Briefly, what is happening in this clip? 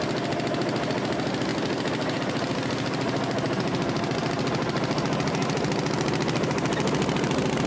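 Landini L55 hot-bulb tractor's single-cylinder two-stroke engine pulling a plow flat out under heavy load, a rapid, even beat of loud exhaust strokes.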